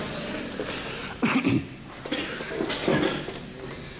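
A few coughs: the loudest about one and a half seconds in, with quieter ones after two seconds and around three seconds in.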